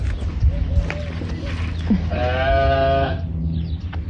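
A goat bleats once, a single call about a second long, a little past two seconds in. A few short knocks come before it.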